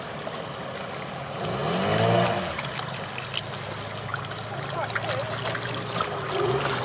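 Small boat's outboard motor running at low speed, rising and falling in pitch once about two seconds in as the throttle is worked, with water splashing around the hull.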